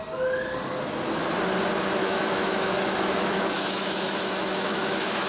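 New York City subway train (R62A cars) at a station: a short two-tone door chime as the doors close, then a steady electrical hum from the train's motors and equipment as it readies to pull out. A high steady hiss joins about three and a half seconds in.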